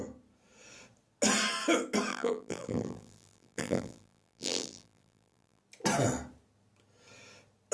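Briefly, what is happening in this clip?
A person coughing harshly and clearing the throat again and again, in bouts of short, loud coughs with brief pauses between them: a persistent morning cough that refuses to go away.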